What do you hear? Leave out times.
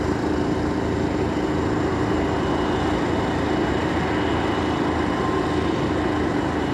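Steady engine noise at idle: a constant droning hum over a rushing background.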